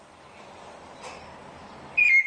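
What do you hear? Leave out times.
Rufous-bellied thrush singing.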